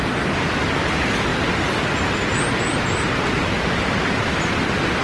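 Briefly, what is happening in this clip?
Steady rushing outdoor noise, even and unbroken.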